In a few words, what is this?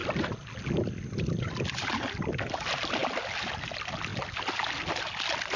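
fish splashing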